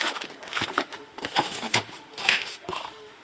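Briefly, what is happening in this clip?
A cardboard trading-card box being torn open and crushed.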